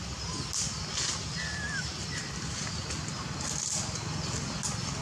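Four short rustles of leaves and twigs as a monkey shifts about among the branches, two close together about a second in and two more near the end.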